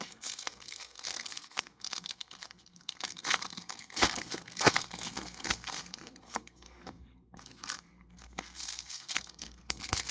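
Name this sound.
foil wrapper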